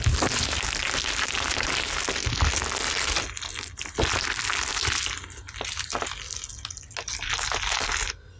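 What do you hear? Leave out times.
Hands kneading and squeezing slime mixed with pomegranate seeds.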